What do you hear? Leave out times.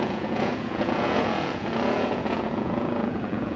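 Two Kawasaki inline-four superbikes, a ZX-14 and an H2, running at a drag strip start line while staged for a race.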